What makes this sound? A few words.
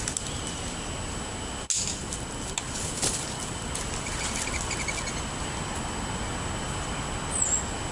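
turkey pecking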